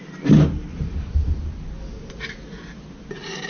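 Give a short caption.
Metal clinks and knocks from changing the blade on an Evolution 165 mm circular saw: the blade bolt is loosened with an Allen key and the steel blade and fittings are handled. A sharp knock.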